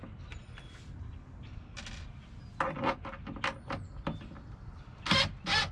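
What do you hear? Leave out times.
DeWalt cordless drill-driver backing out the hinge screws of a wooden cabinet door, with short runs of the drill among a string of sharp clicks and knocks as the drill, screws and door are handled.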